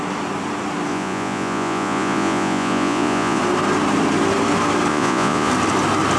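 VR Sr1 electric locomotive pulling a train away, its electric hum made of several tones that rise slowly in pitch as it gathers speed, growing steadily louder as it comes closer.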